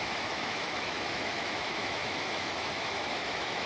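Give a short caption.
Floodwater cascading over a stepped concrete dam spillway and churning in the pool below: a steady rush of falling water.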